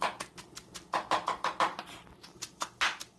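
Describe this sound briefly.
Chef's knife chopping cilantro and tomato fine on a wooden cutting board.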